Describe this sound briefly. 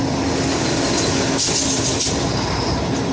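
Steady engine and road noise inside a moving vehicle's cabin.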